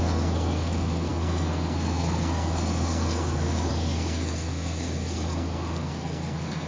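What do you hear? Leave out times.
Maan thresher running steadily while threshing soybeans: a constant low engine hum with a broad rushing noise over it.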